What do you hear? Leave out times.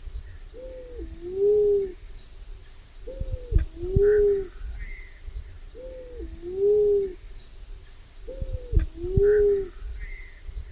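Black-naped fruit dove calling.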